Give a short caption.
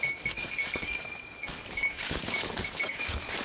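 Footsteps crunching and rustling through dwarf bamboo grass and dry fallen leaves on a forest path, with a small metal bell jingling almost constantly in time with the walking.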